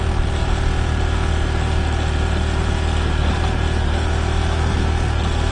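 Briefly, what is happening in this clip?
Yamaha Serow 250's air-cooled single-cylinder four-stroke engine running steadily while the bike is ridden.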